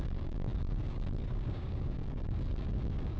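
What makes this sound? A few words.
vehicle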